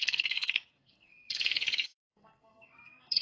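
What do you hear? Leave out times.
Female prenjak (prinia) giving its rapid, buzzing 'ngetir' trill: two short bursts.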